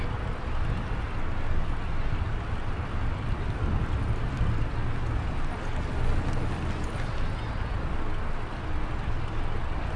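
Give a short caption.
Steady low rumble and hiss of outdoor city ambience along a walkway.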